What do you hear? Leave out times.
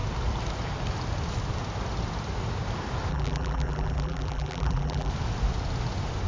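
Wind buffeting the microphone: a steady low rumble under an even hiss.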